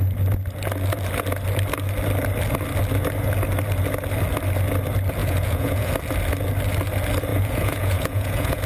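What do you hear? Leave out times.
Steady low drone and rushing noise of a bicycle riding a wet road in heavy rain, picked up through a seat-post-mounted GoPro Hero 2's waterproof housing: wind, rain and tyre spray together, with no break.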